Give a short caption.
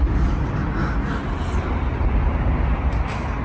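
Outdoor city background.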